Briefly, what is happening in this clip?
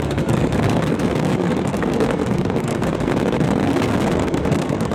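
Dense fireworks barrage: shots and crackle fired so rapidly that they blend into one continuous, unbroken din.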